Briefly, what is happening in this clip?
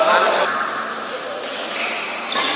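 Sports shoes squeaking on an indoor badminton court.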